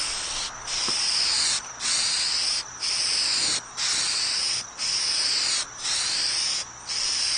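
Aerosol spray-paint can hissing in short passes of just under a second each, about one a second, as white paint is sprayed onto a metal panel.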